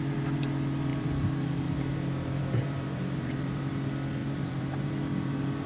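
Steady low machine hum with several pitches, unchanging, with a few faint clicks.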